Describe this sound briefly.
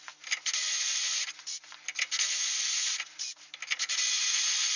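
Cordless drill running a diamond-grit holesaw into a broken high-speed-steel tap, a grinding hiss as the diamond slowly wears away the hard steel.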